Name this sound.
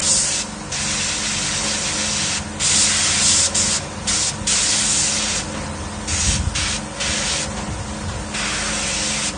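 airbrush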